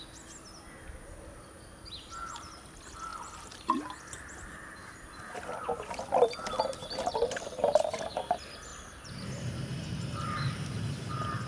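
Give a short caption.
Water splashing and sloshing in a metal bowl as hands wash small fruits, in two short bouts.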